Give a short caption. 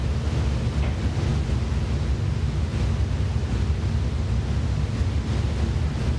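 Steady low rumble of wind noise on the microphone, with no voices.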